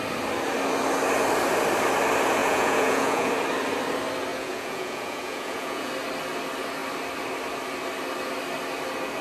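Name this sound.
hair dryer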